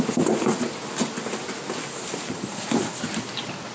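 Soft thumps and scuffling of two kittens tussling in and on a cube made of foam floor mats, with a cluster of bumps in the first second and a few scattered ones later.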